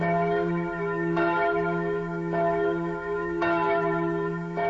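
Bell tones struck five times about a second apart, each ringing on, over a steady low drone.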